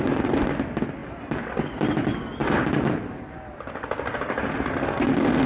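Fireworks crackling: many sharp cracks in rapid, dense clusters, with louder flurries near the start, around the middle and near the end.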